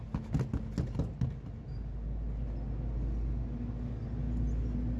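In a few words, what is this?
punching bag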